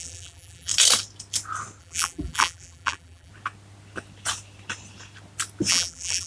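A person biting into and chewing Pringles potato crisps. A loud crunch comes about half a second in, followed by irregular smaller crunches as he chews.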